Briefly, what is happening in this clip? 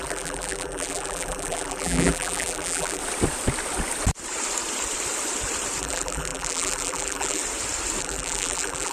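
Shallow mountain stream flowing over rocks, a steady rushing and babbling.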